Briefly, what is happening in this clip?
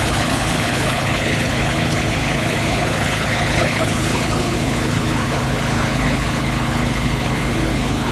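An engine running steadily at a constant speed close by, a low even hum.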